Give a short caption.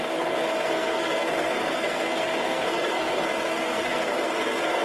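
Film projector running: a steady mechanical whir and clatter of the motor and film transport, with a constant hum made of several steady tones.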